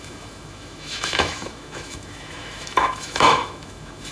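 Silicone spatula scraping thick frozen strawberry-banana sorbet out of a steel mixing bowl into a plastic tub: a soft scrape, then two knocks of utensil on container, the second and sharper one the loudest, about three and a half seconds in.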